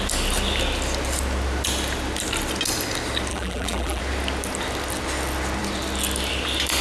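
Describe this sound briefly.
Close-up eating sounds of mutton being chewed off the bone by hand, with scattered sharp clicks and smacks and occasional clinks against a steel plate. A steady low hum runs underneath.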